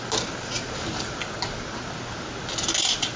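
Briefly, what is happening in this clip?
Scissors snipping through a thin plastic yogurt container, in three short bursts of crisp cuts.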